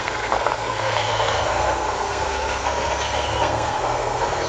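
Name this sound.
bird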